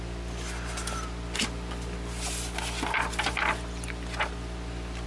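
Pages of an old bound book being turned, with sharp paper rustles and crackles about one and a half seconds in and again in a cluster around three to four seconds in, over a steady low electrical hum.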